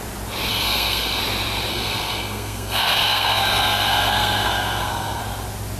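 Slow, audible yoga ujjayi breathing: one long breath starting about half a second in, then a longer, louder one starting about two and a half seconds in, over a faint steady low hum.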